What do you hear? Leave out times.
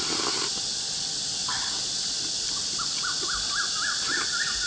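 Steady high hiss of insects.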